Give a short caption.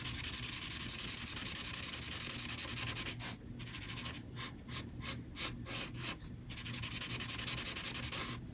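Sharpie fine-point felt-tip marker rubbing across paper in many short coloring strokes with brief pauses between them.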